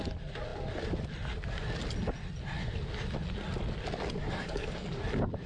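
Wind buffeting the microphone while a cyclocross bike is ridden at race pace over rough ground, with frequent short knocks and rattles.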